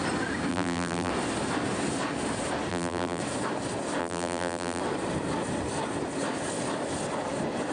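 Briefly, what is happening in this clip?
Train passing, its wheels clicking over rail joints with a heavy rumble.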